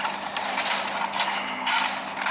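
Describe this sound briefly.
Screwdriver working at a metal clip on a Bristol Hercules exhaust pipe: irregular clicks, taps and scrapes of metal on metal, over a steady low hum.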